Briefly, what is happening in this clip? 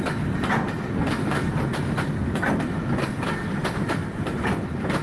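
Freight train wagons rolling past at close range: a steady rumble with the wheels clacking over the rail joints.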